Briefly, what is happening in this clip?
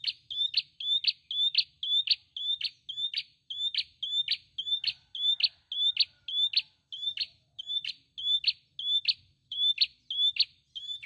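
A caged tailorbird calls with loud, sharp, high repeated notes.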